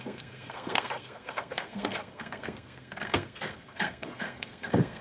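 Manual typewriter being readied: paper fed around the platen and the knob turned, giving a run of irregular clicks and small ratcheting knocks.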